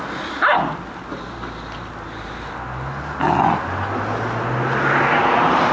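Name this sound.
dog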